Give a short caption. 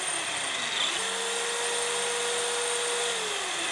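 Hand-held electric drill boring into a steel plate held in a vise.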